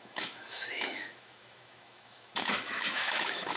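Plastic packaging crinkling and clicking as it is handled. A single click comes early, then a dense run of crackles from about two and a half seconds in.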